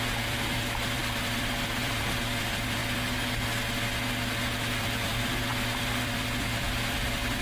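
Steady room tone: a constant low hum with a few fixed pitches over an even hiss, as from a fan or electrical equipment running.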